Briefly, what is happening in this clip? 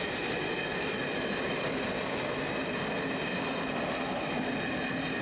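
Locomotive-hauled passenger train of blue HŽ coaches passing over a level crossing.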